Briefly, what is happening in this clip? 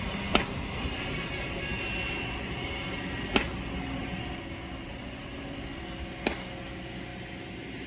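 Steady hum of a heavy machine's engine running.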